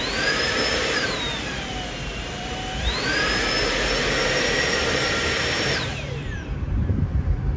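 Samsung Jet 90 cordless stick vacuum's motor running with a high whine and rush of air, its pitch rising and falling as the suction modes are switched, highest on maximum from about three seconds in. About six seconds in it is switched off and the whine winds down, leaving faint handling clicks.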